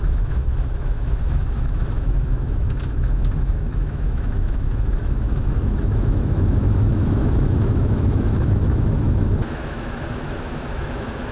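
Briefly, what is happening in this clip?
Cockpit noise of a Boeing C-17 Globemaster III rolling down the runway after landing: a loud, steady, deep rumble from its four turbofan engines and the roll.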